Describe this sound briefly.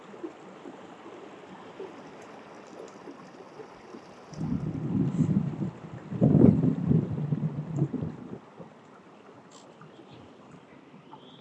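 Water lapping and gurgling against a moving kayak's hull, with wind buffeting the microphone. A few low knocks and bumps come through.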